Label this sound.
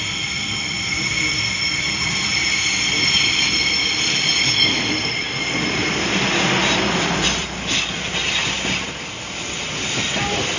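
train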